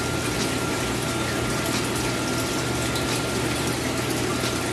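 A steady low hum with a rushing noise under it, unchanging throughout.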